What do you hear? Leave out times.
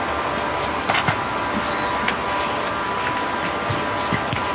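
Tuxedo cat meowing in short calls that drop in pitch while it plays.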